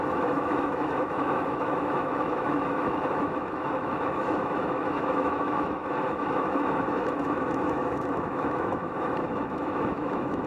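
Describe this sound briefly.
Steady wind rush and road noise picked up by a bicycle-mounted action camera riding at around 20 mph in a bunch of road cyclists, with a constant hum running through it.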